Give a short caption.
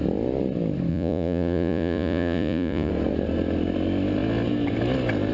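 Yamaha four-stroke dirt bike engine running under way.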